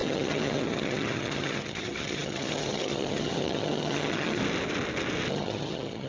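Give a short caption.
Wind rushing over the microphone of a downhill-moving snowboarder's camera, mixed with the board sliding and scraping over snow.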